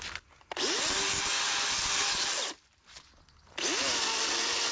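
Cordless brushless chainsaw run in two bursts of about two seconds each, cutting through a fallen limb. Each time the motor whines up to speed, then holds a steady pitch under the rasp of the chain in the wood.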